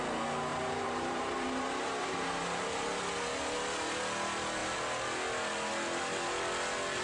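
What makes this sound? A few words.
car engine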